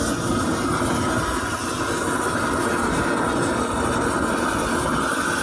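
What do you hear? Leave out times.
Long-wand propane torch burning steadily with an even rushing noise as it heats a tray of metal hardware to burn off the factory residue and lacquer.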